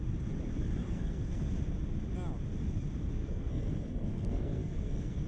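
Steady wind noise from airflow buffeting the camera's microphone in paraglider flight, with a few faint voice fragments.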